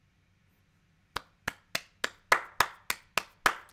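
One person clapping his hands in applause: a steady run of about ten sharp claps, roughly three a second, starting about one and a half seconds in.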